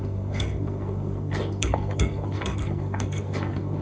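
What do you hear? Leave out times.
Metal knife and fork scraping and clinking faintly against a plate while cutting food, in scattered light clicks, over a steady low hum.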